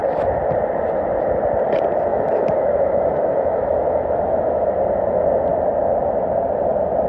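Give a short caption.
Steady static-like noise.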